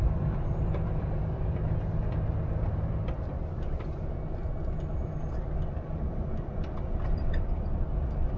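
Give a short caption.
Volvo FH 460 truck heard from inside the cab: the 13-litre six-cylinder diesel running under steady driving.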